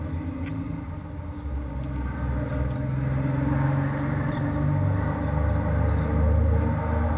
Ljudski vrt Stadium, Mladinska ulica, Maribor, Slovenia - lighting pole pipe
recording inside a pipe on a service hatch cover ot the base of one of the stadium's giant lighting poles.